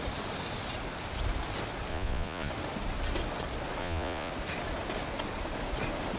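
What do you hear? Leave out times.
Wind noise on the microphone.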